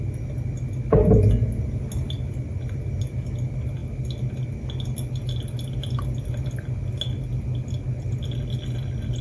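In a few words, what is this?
pour-over coffee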